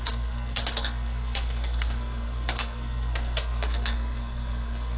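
Typing on a computer keyboard: a quick, irregular run of key clicks over a steady low electrical hum.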